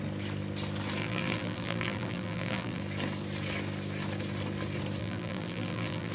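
A spatula stirring thick raw mango chutney simmering in a steel pan, with scattered scrapes and taps against the metal over a steady low hum.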